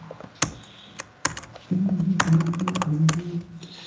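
Computer keyboard keys struck, a few separate keystrokes and then a quick run of them, as text is deleted in a terminal editor. A low hum runs beneath the second half.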